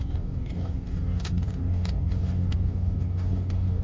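Steady low rumble inside a Chevrolet pickup's cab with the engine running, and a few short crinkles of a plastic snack bag being opened and handled, the loudest about one and a half seconds in.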